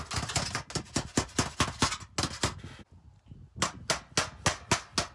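Hammer striking the folded edge of a steel roof shingle in rapid metallic blows, about four a second, with a short pause a little after two and a half seconds in.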